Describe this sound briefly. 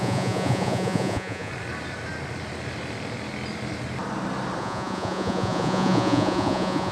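Steady mechanical rumble and hiss with a low hum, opening with a few clicks.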